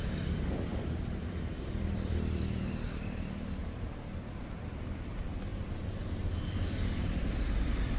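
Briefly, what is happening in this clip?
Night city road traffic heard from a moving bicycle: engines of passing cars and motorbikes over a steady low rumble.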